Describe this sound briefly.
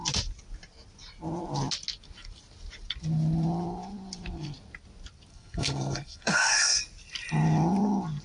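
Nine-week-old kitten growling over a mouse held in its mouth.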